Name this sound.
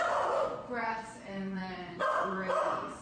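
dog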